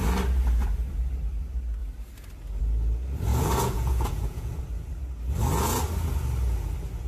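BMW X5 4.6is's 4.6-litre M62 V8 running with a deep rumble and revved three times, the pitch rising and falling with each rev, about half a second, three and a half and five and a half seconds in. The engine has just had a new timing chain tensioner fitted, and to its owner it now sounds real different and very aggressive, for reasons he can't explain.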